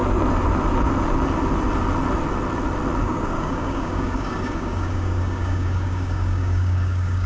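Steady rush of wind over the microphone mixed with tyre and drivetrain noise from a Ride1Up Cafe Cruiser e-bike riding on pavement at about 15 mph, easing a little toward the end.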